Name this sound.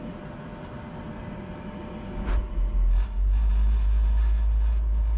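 pool heater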